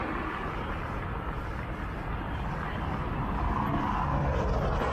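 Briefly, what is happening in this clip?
City road traffic: a vehicle drives past.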